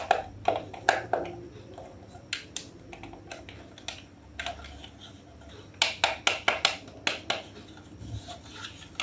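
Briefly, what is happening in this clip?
Handling of a plastic toy remote control.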